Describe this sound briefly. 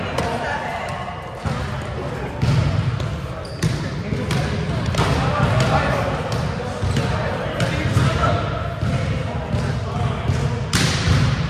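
Volleyball being played in a large gym: repeated sharp hits of hands on the ball, starting with a serve, through a rally.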